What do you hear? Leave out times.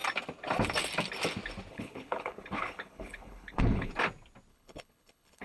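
Rattling, clicking and knocking from handling inside a vehicle cab.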